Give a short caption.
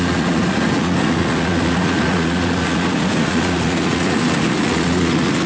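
Kubota combine harvester running while cutting and threshing rice.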